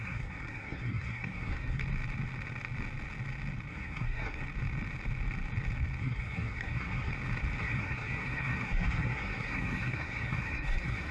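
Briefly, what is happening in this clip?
A car driving through a heavy rainstorm, heard inside the cabin: steady rain on the roof and windshield over tyre and road noise on the wet road, with a low rumble beneath.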